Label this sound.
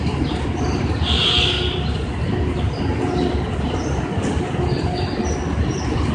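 escalator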